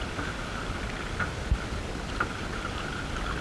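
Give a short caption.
Canoe paddling: paddle strokes through calm water, heard muffled through a GoPro's waterproof housing, with a few short knocks.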